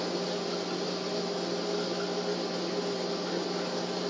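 Steady electric hum with an even hiss from a running aquarium pump, with no change in pitch or level.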